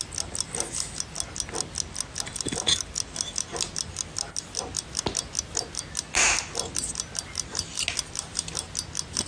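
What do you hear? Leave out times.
Pocket watch running close up.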